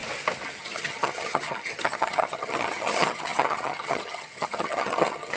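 Land crabs tipped from a cloth sack into a plastic basin: the sack rustles and the shells and legs make a dense run of clicks and scrapes on the plastic.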